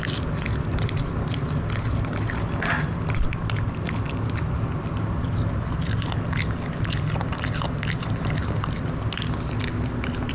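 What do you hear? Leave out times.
A Shih Tzu crunching and chewing pieces of cucumber fed from a hand, many short crisp bites.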